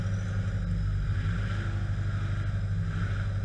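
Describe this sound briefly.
Offroad trial buggy's engine running under load from inside the cabin, its revs rising and falling as the driver works the gears.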